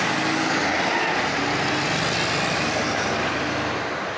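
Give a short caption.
Diesel tractor-trailer passing close by.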